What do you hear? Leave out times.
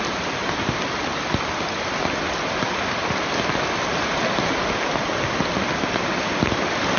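Rain falling steadily, an even hiss with many scattered sharp taps of drops landing close by.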